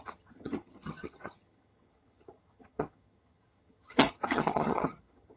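Fat-bike tire bead being worked over the rim by hand: scattered scratchy rubbing and clicks of rubber and plastic against the wheel rim, with a denser stretch of scraping about three and a half seconds in.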